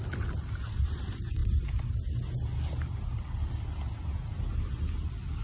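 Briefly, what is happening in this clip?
Insects chirring steadily at a high pitch, faint, over a low rumble on the microphone.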